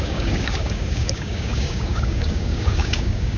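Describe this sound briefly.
Water splashing and dripping in shallow muddy water as a wet cast net is lifted and worked by hand to free caught fish, with scattered short splashes over a steady low rumble.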